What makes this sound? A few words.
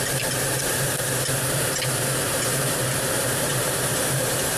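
car engine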